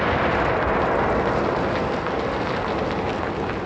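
Rolling echo of a large aerial firework shell's burst, a dense rumble that fades steadily over about four seconds.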